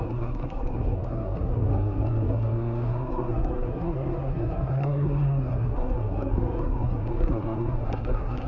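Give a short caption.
Car engine heard from inside the cabin, accelerating hard and shifting up through the gears again and again.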